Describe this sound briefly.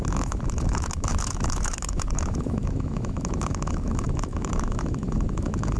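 A car driving along a city street, heard from inside the cabin: a steady run of engine and tyre noise, low and even.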